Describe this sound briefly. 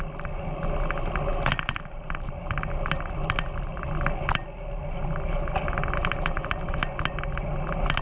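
Riding an electric mountain bike along a paved street, heard from a bike-mounted camera: steady wind and road rumble with frequent sharp knocks and rattles as the bike goes over bumps.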